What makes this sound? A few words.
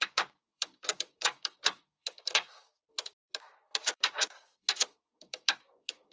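magnetic balls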